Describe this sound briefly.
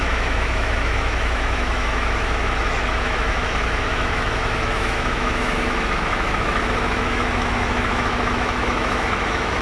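Scania truck's diesel engine idling steadily.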